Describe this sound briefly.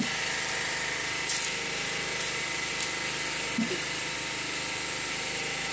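A long knife chopping at a sugarcane stalk: four sharp, widely spaced cuts, the last one faint, over a steady background hiss.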